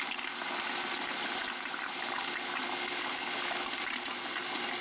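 Scott Turbon disperser mixer running at just over half speed, its shaft churning palm oil in a plastic bucket. A steady motor hum sits under a dense hiss and fine crackle from the stirred liquid.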